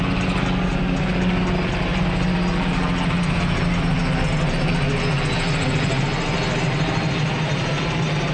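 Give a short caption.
A motor vehicle's engine running steadily, a low even hum.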